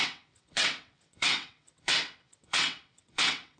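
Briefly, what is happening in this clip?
Hand hammer striking the top die of a blacksmith's guillotine tool on the anvil.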